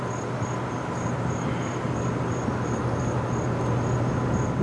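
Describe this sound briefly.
An insect chirping steadily.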